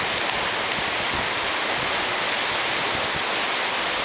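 Swollen, fast-flowing floodwater rushing steadily, a continuous even roar with no distinct impacts.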